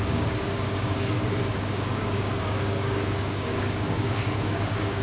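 A steady low machine hum with an even hiss over it, as from a running fan or motor, unchanging throughout.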